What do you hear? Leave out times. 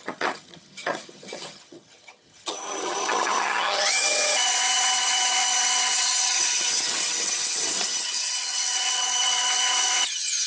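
Wood being handled on a bench, with scattered knocks and taps.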